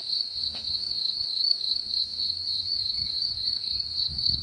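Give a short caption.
Crickets singing in the grass: one steady, high, finely pulsing trill that never breaks.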